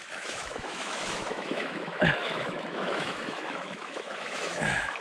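Steady rushing, splashing water noise close to the microphone in a shallow creek. A brief falling sound stands out about one and a half seconds in, and a weaker one near the end.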